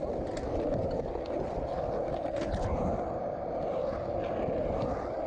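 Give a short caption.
Skateboard wheels rolling steadily over concrete: a continuous rumble with a few light clicks.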